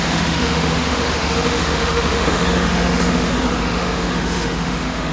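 Airport apron bus engine idling with a steady low hum.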